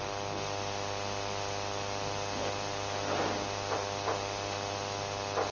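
Steady electrical mains hum with a buzzing ladder of overtones in the sound system, during a pause in the talk. A few faint soft noises come through around the middle and near the end.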